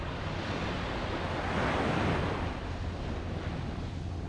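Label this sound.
ocean waves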